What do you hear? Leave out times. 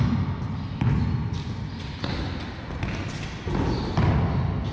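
Basketball dribbled on a concrete floor in a large, echoing hall.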